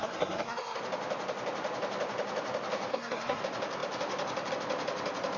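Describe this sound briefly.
Multi-head industrial embroidery machine stitching steadily, a rapid, even chatter of needle strokes.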